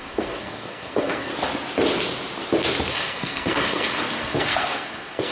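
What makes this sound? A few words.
footsteps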